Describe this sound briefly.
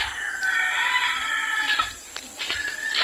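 A rooster crowing.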